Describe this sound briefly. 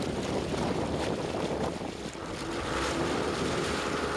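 Yamaha FR-25 boat's engine running, its propeller wash churning and splashing the water at the stern in a loud rush.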